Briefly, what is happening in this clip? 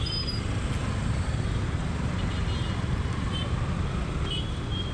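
City traffic heard from a riding motorcycle: a steady low rumble of engine and wind, with short high horn toots from nearby vehicles several times.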